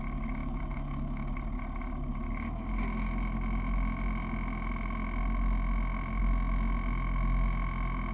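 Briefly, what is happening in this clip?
Spec Racer Ford race car's engine running at a nearly steady pitch.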